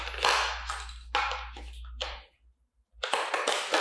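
Plastic handling noise as AA batteries are fitted into a trash can lid's battery compartment: rustling and scraping, then after a short gap a quick run of small clicks and taps.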